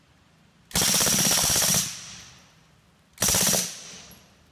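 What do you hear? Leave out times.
Suppressed 9mm Ingram Mac-11 with a SilencerCo Octane suppressor firing three full-auto bursts.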